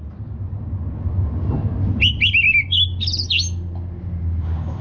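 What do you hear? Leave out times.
Orange-headed thrush singing.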